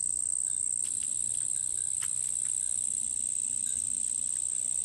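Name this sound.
insects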